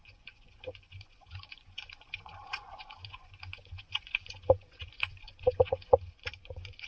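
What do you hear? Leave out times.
Underwater ambience picked up by a submerged camera: irregular sharp clicks and crackles over a low rumble of water movement.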